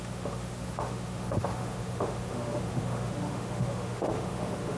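Steady low hum and hiss of an old optical film soundtrack, with a few scattered clicks and pops.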